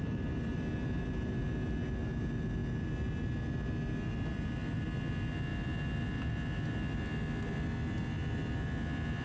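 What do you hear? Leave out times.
Airbus A321 jet engines at takeoff thrust, heard from inside the cabin over the wing: a loud, steady rumble with a high whine from the engines.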